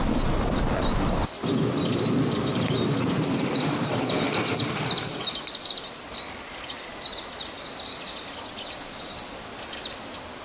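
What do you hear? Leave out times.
Rural outdoor ambience with many small birds chirping in quick, high, downward-sweeping calls over a faint background hiss.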